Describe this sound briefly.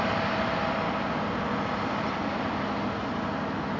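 DB Class 218 diesel-hydraulic locomotive's V12 engine running under power as it hauls a double-deck passenger train away.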